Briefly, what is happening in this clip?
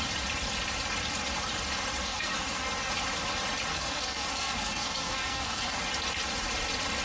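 Thunderstorm.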